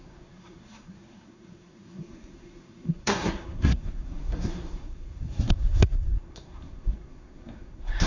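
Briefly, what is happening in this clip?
Oven door, rack and a lidded enamel roasting pan knocking and clanking as the pan is loaded into a kitchen oven. There are a few separate knocks and clatters.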